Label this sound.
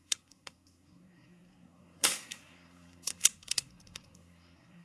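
rifle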